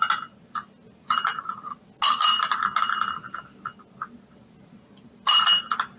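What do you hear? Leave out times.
A small glass cup with a metal sphere magnet in it clinking and rattling as it is handled and set on a tape roll, in several short bursts with a faint ringing to each.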